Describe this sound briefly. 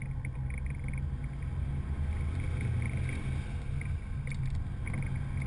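Land Cruiser HDJ80's turbo-diesel straight-six running as the truck drives along, heard from outside the vehicle as a steady low rumble mixed with road and wind noise.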